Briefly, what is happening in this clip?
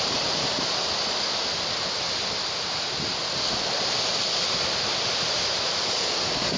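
Steady wind rushing over the microphone, with ocean surf washing on the beach underneath it.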